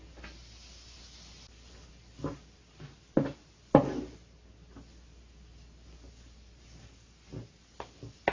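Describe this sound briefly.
Fresh spindle tree leaves sizzling and hissing with steam in a hot electric skillet as they are tossed with two wooden spatulas, with irregular sharp knocks of the wood against the pan. It is the first stage of pan-roasting the leaves for tea, when the steam comes off them.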